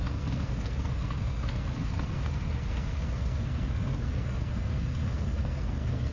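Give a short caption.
Motorcycle engines idling and running together, a loud, steady low-pitched sound with no clear pauses.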